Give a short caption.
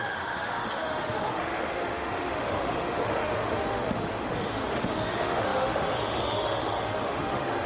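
Live game sound of indoor basketball: a ball bouncing on a hardwood court, with players and people courtside calling out, echoing in a large hall.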